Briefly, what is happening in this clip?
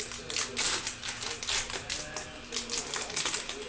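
Foil trading-card pack wrappers crinkling and tearing as they are opened and handled, in repeated short crackles, over a steady low hum.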